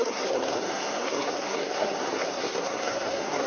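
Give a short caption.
Ex-Tokyu 7000-series stainless electric railcar with Hitachi electrical equipment running along the line, heard from inside its rear cab: a steady rumble of wheels on rail with scattered rail-joint clicks.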